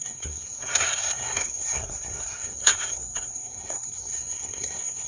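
An insect's steady, high-pitched trill, one unbroken tone, with faint clicks and a soft rustle about a second in.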